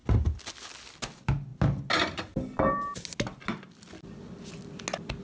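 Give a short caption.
Kitchen handling noises in quick succession: knocks and thunks of things being picked up and set down, packaging rustling, and a plastic lid being twisted on a peanut butter jar.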